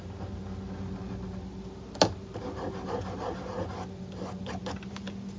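Oil pastel scratching and rubbing on watercolour paper, faint, with one sharp click about two seconds in, over a steady low hum.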